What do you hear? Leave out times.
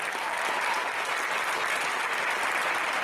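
Sustained applause from a large crowd.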